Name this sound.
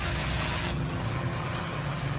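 pressure washer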